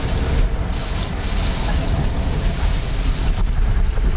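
Steady road noise inside a moving taxi's cabin on a rain-wet road: the low rumble of the car running, with the hiss of tyres on the wet surface.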